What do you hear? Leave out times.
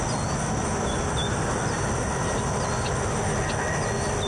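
Outdoor ambience: a steady high insect trill over an even low rumble, with faint short chirps scattered throughout.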